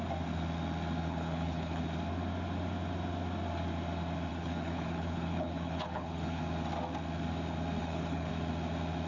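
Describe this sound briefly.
Bobcat 331G compact excavator's diesel engine running steadily while the boom, arm and bucket are worked and the upper body swings.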